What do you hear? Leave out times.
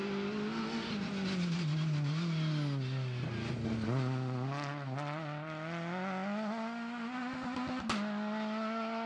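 Rally cars driven hard along a stage, engines revving up and dropping repeatedly through gear changes and braking, with a few sharp cracks.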